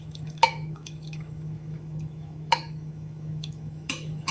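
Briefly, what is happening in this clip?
Light metal clinks of a steel tea strainer and pouring pan against the rim of a steel pressure cooker as brewed tea is strained into it.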